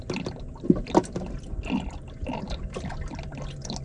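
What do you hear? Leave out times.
Water splashing and dripping as a hand rummages in a boat's live bait well for a shrimp, with a steady low hum underneath.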